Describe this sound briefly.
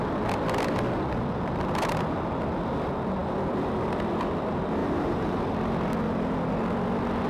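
Motorcycle engines running on the move in a group ride, their pitch rising and falling with the throttle, under a heavy rush of wind on the microphone.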